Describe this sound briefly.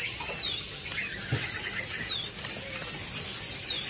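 Caged songbirds chirping.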